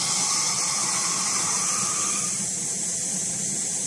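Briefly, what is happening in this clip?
BLUETEK LBQ-2000 vertical glass washing and drying machine running with a steady whirring hiss and hum from its motors, brushes and drying-air fan as a glass sheet passes through.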